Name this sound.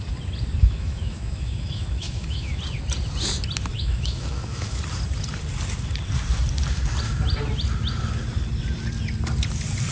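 monkey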